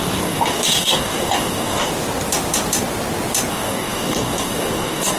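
Scattered sharp clicks and taps, the loudest a quick cluster about half a second in, over a steady low hiss. No starter motor runs and no engine cranks: the electric starter on the Craftsman push mower does nothing, which the owner suspects is a bad starter.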